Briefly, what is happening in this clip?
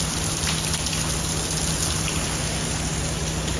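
Falling water: a steady splashing hiss with many small drop ticks through it, with a steady low hum underneath.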